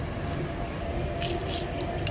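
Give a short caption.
Green chillies being sliced on a boti blade.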